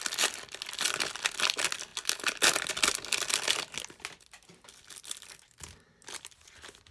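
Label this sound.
card pack wrappers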